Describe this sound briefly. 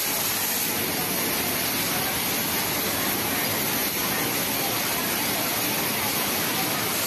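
Steady din of a garment-factory sewing floor: industrial sewing machines, among them a flatlock machine hemming a sleeve, run without a break, with voices talking in the background.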